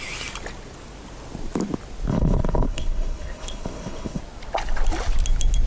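Scattered light clicks and handling rustle, with a dull thump about two and a half seconds in and a low rumble after it, while a hooked trout is played from a float tube.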